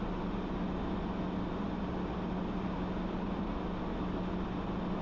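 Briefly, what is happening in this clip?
A motor running steadily: a constant low hum over an even rushing noise, unchanging throughout.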